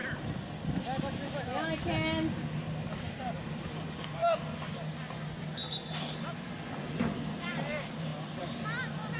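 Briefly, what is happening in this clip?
Open-air soccer match sound: distant, unclear shouts from players and coaches across the field, with a few sharp knocks.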